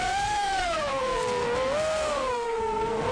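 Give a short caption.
Armattan F1-4B quadcopter's Cobra 2204 2300 kV brushless motors spinning HQProp 4x4.5 propellers: a whine that swoops up and down in pitch with every throttle change, over a steady rush of air.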